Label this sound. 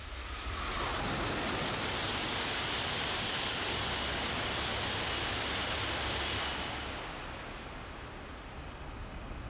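bullet train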